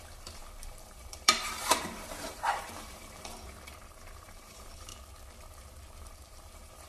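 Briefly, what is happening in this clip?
Mutton and masala frying in an aluminium pressure cooker, sizzling steadily while a steel ladle stirs them.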